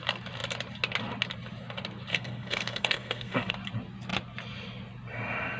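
Plastic wrapper of a pocket tissue pack crinkling in quick, faint crackles as it is opened and a tissue pulled out, followed by a softer paper rustle near the end as the tissue is unfolded.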